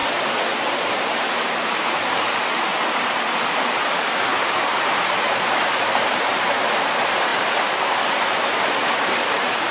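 Steady, even rushing of water, with no separate splashes or knocks standing out.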